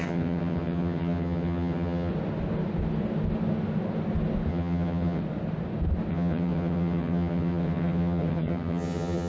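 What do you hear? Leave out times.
Paint-booth fans hum steadily.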